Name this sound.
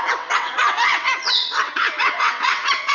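cockatoo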